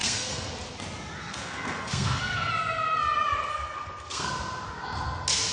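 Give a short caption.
Kendo sparring: stamping footwork on a wooden gym floor and bamboo shinai strikes, a rapid series of sharp knocks and thuds that echo in the hall, mixed with long, drawn-out kiai shouts from the fencers.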